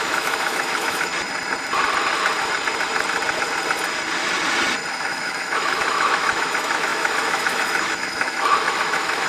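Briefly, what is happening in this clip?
Metal lathe running, its chuck spinning while a lathe tool turns down a thin high-tensile steel rod for a miniature engine valve stem.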